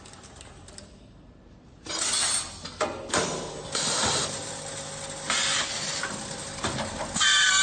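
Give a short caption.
Hardware counting and packing machine running through its cycle.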